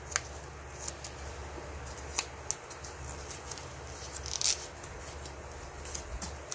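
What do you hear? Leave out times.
Soft rustles and crackles of a sheet of paper being folded and creased by hand, with scattered sharper ticks.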